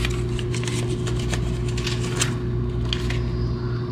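Paper banknotes and a card being handled: faint rustling of bills with a few light taps and clicks, two of them sharper past the middle.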